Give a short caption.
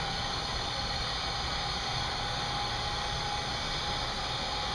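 Kodascope Eight Model 70 8mm film projector running, its motor and film mechanism giving a steady whir with a low hum.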